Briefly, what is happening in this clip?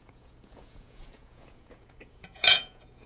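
A metal fork clinking against a plate.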